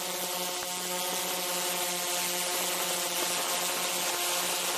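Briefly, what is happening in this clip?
Multirotor drone's motors and propellers running steadily, heard close up: a loud buzzing whir made of several tones that waver slightly in pitch as the motors adjust.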